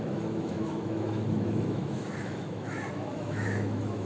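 A bird calling three times in the second half, short calls about two-thirds of a second apart, over a steady low hum.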